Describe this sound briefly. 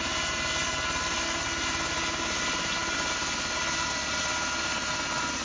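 Turbine-engined Ultrasport 496 helicopter running steadily on the ground: a high turbine whine over the engine and rotor noise.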